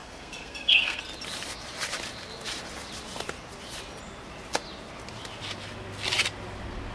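Gardening gloves with rubber-coated palms being pulled onto the hands: fabric rustling, rubbing and small handling clicks, with a longer rustle near the end. A short high chirp sounds about a second in.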